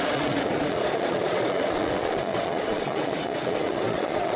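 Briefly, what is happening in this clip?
Electric hand mixer running steadily, its beaters working through a thick creamed butter-and-sugar mixture in a stainless steel bowl as an egg is beaten in.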